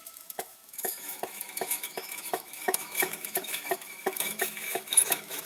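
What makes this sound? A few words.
twigs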